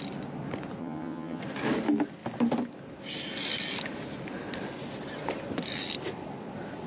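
Fishing reel being cranked in short bursts while a hooked fish, taken for a large flathead, is played and brought in. Two sharp knocks about two seconds in.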